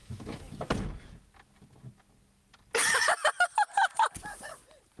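A car door shut with a thunk about a second in, then a loud burst of voice from about three seconds in.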